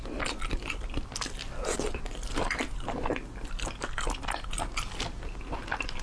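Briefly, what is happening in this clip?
Close-up eating sounds of sea snails in spicy sauce being bitten and chewed, wet and crunchy, with many sharp clicks and smacks.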